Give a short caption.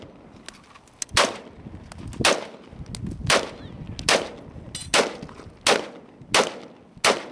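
Colt AR-15 LE6920 carbine firing 5.56 mm rounds semi-automatically: nine single shots.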